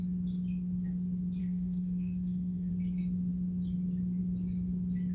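Aquarium pump's steady low hum, with faint scattered drip-like ticks of water.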